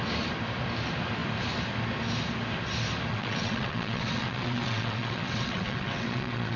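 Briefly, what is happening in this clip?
Freight train of coal hopper cars rolling past: a steady rumble and wheel-on-rail noise.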